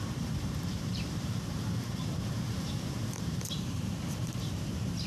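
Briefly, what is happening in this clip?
Outdoor ambience: a steady low wind rumble on the microphone.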